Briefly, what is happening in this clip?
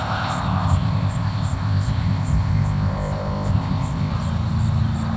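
Lawn mower engine running steadily at a distance, a constant low drone.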